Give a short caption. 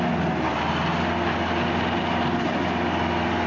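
John Deere 500C backhoe's engine running steadily while the hydraulic boom and bucket dig and dump gravel.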